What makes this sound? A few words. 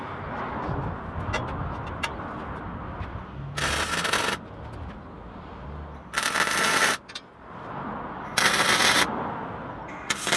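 welder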